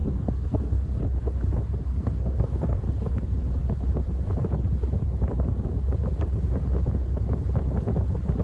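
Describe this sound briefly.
Loud, gusting wind buffeting the microphone on the open deck of a passenger ferry, over a steady low rumble from the ferry's engine.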